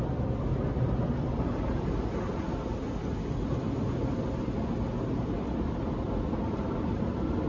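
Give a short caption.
Tunnel car wash heard from inside the car. Foam and water spray and the cloth wash strips slap and scrub against the glass and body.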